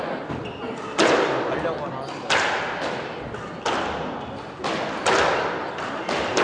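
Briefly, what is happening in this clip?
A squash rally. The ball is struck by rackets and slaps off the court walls, each hit ringing briefly in the enclosed court.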